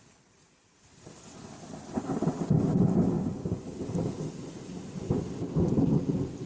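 Thunder rumbling: a low roll builds from about a second in, peaks around three seconds and keeps rolling and crackling, over a steady hiss of rain.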